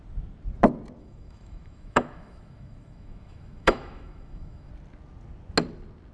Saint-Nazaire, France - chocs
Just got a piece of metal, and hit barely everything that was around with.
22 September, 19:40